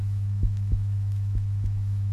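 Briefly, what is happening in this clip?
A steady low hum.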